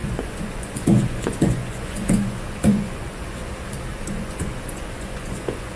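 A few faint taps and clicks of a stylus on a pen display while sketching, mostly in the first half, over a low steady hum.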